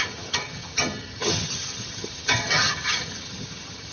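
A metal spatula scrapes and turns diced sweet potatoes frying in butter in a cast-iron skillet. It makes several separate scrapes over a steady sizzle.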